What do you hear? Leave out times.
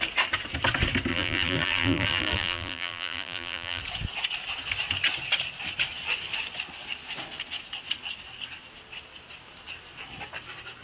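Siberian husky puppies making small dog sounds as they run and play.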